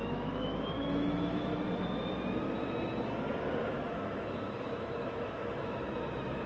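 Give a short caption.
Wheel loader's diesel engine running under load, its revs rising and falling as the grab works silage.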